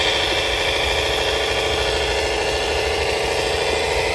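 Radio-controlled model tractor running as it pulls a tipper trailer: a steady engine-like drone with a continuous high whine over it.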